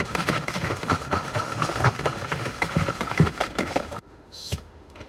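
A metal utensil stirring a thick yogurt marinade fast in a plastic tub: a quick run of scraping clicks against the sides, which stops abruptly about four seconds in.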